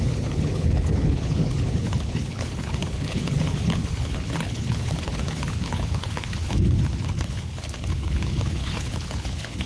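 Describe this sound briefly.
Heavy rain falling in a thunderstorm.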